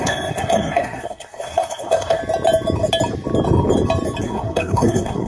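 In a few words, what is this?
sheep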